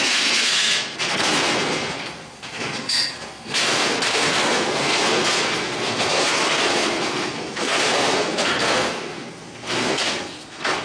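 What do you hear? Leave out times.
Sheet aluminium skin being pried up and pulled off a Cessna 180 wing, the thin sheet flexing, rattling and scraping against the structure in long rough stretches.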